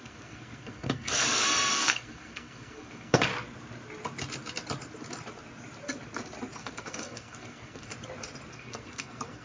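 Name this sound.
electric drill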